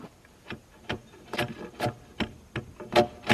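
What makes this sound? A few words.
mallet and chisel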